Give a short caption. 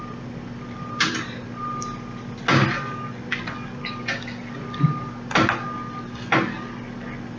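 Irregular soft clicks and taps from hand-sewing hair wefts onto a wig cap on a mannequin head: needle, thread and fingers working at the cap, a dozen or so separate ticks, with a faint steady hum underneath.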